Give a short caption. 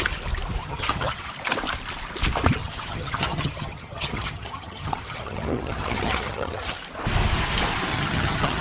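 A small creek running through a narrow sandstone slot canyon.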